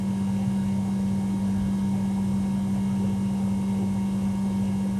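Steady electrical hum: one constant low tone with a fainter higher one, over quiet room noise.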